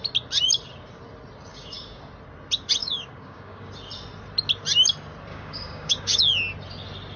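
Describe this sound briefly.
A songbird chirping.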